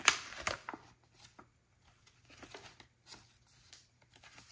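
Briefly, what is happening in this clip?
Paper rustling and flicking as a booklet-style owner's manual is opened and its pages are turned by hand, in short irregular bursts.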